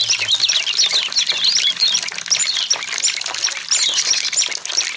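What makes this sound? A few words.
songbird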